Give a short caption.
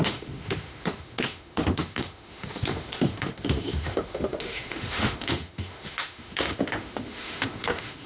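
Ball hockey shooting: sticks clacking against balls and a plastic shooting surface, with balls knocking off goalie pads and the net.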